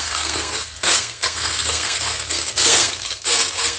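Thin tissue paper crinkling and rustling as a wrapped package is pulled open by hand, in irregular bursts with the loudest about three seconds in.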